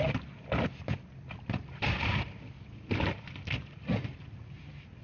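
Asian elephants, a calf and an adult, scuffing and digging in loose soil on a mud bank, with the adult flinging dirt over itself: a run of short, irregular scrapes and knocks.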